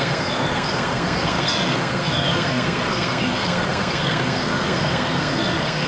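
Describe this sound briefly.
Outdoor ambience.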